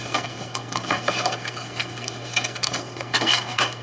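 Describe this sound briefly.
Cardstock being folded, creased and pressed into a small box by hand: irregular crisp paper rustles and clicks.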